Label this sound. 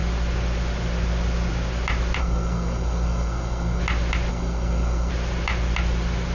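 fire button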